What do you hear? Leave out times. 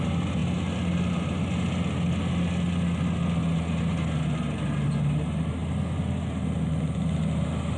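Mini tracked rice combine harvester's engine running steadily while the machine cuts and threshes standing rice.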